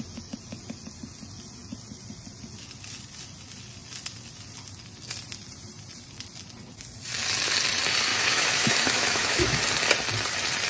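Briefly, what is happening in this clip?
Food sizzling in a frying pan: mushrooms, a fried egg and rapeseed greens frying in oil.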